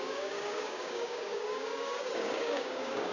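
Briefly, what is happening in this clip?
Several V8 single-seater race cars accelerating, their engine notes overlapping and rising in pitch.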